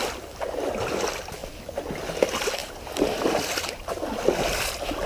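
Shallow stream water splashing and sloshing around a wading angler's legs, in an uneven run of sloshes.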